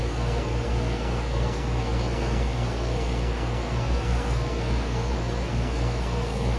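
Steady low mechanical hum with a constant drone, and a few faint crinkles of masking tape being peeled off a painted plastic helmet.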